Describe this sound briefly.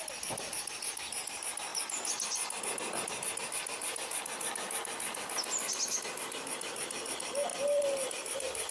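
Stuart 10V single-cylinder model steam engine running on compressed air, its exhaust giving a rapid, even ticking. Birds chirp briefly a few times over it.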